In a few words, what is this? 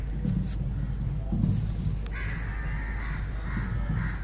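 crow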